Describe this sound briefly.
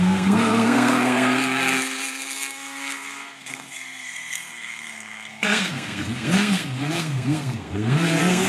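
Off-road rally buggies at full throttle on a dirt stage: engines revving hard and rising and falling in pitch with gear changes and throttle lifts.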